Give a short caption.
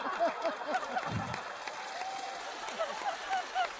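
Studio audience laughing and applauding, many voices at once, swelling up right after a punchline and carrying on steadily.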